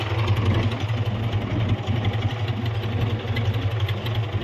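Fishing boat's engine running steadily, turning the deck rope winch that hauls in the net line.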